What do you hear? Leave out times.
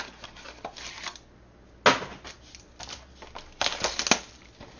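Gloved hands opening a sealed trading-card box.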